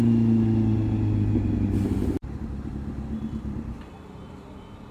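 Kawasaki inline-four motorcycle engine running steadily under the rider, its note sagging a little as the bike eases off. About halfway through, a sudden cut drops it to a quieter low engine hum, which fades into softer street background near the end.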